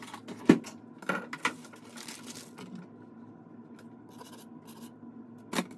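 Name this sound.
grater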